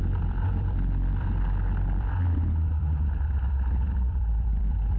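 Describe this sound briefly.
Racing go-kart engine at race pace, heard loud and close from the kart itself. Its note steps down and climbs back up a couple of times as it comes off and back onto the throttle through the corners.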